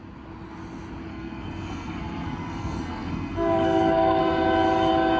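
Union Pacific freight locomotive approaching, its rumble growing steadily louder, then about three seconds in its air horn sounds a long, loud chord for a grade crossing.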